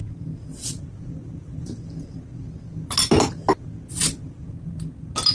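Glass bottles of carbonated non-alcoholic beer being opened: a sharp pop and hiss about halfway through, a click, then another short hiss a second later, with glass clinking.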